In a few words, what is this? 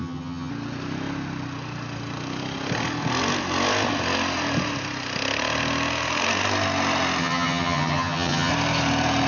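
ATV engine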